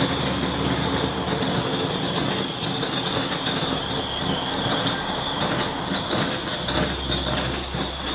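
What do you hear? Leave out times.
Handheld butane blowtorch burning with a steady hiss that has a high whistle in it, passed over wet acrylic pour paint to pop air bubbles and bring up cells.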